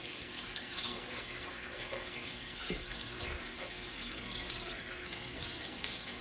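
Two house cats fighting on a cat tree, making short high-pitched sounds that start about a third of the way in and are loudest a little past the middle.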